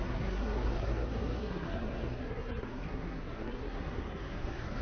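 Steady traffic rumble of a city street, a low even noise with faint engine hum and no single standout event.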